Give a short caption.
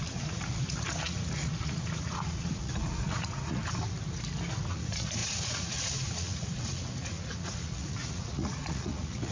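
Outdoor ambience: a steady low rumble under scattered small clicks and rustles, as macaques pick at and eat rambutans on the ground, with a faint steady high tone throughout.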